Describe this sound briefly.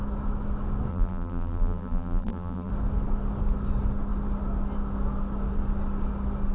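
Inside the cabin of a BMW E36 M3 cruising on a highway: its straight-six engine drones on one steady note over low road and tyre rumble.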